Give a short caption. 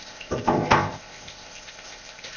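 Raw potato fries deep-frying in hot oil in an aluminium pot: a steady sizzle that starts suddenly as the first batch goes in. A metal spatula clinks against the plate and pot now and then.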